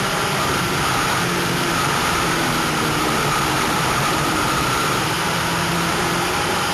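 Dirt-track race car engine running hard at racing speed, heard from inside the cockpit. It is loud and steady throughout.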